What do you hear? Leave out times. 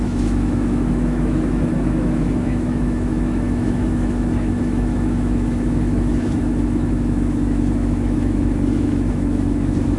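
Alexander Dennis Enviro200 single-decker bus running in service, its engine a steady drone.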